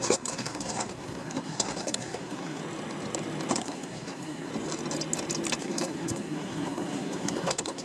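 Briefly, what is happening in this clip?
Underwater sound inside a wire crab trap: a steady low hum under many irregular clicks and scrapes as the crabs' shells and legs knock against each other and the wire mesh.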